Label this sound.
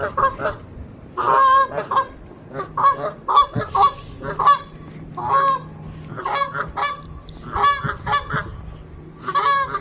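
goose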